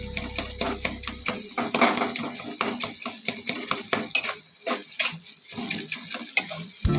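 Metal spoon stirring food frying in oil in a pan, scraping and clinking against the pan in many quick, uneven strokes.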